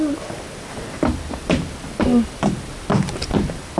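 A string of sharp clicks, uneven, about two a second and coming faster near the end; a voice trails off at the very start.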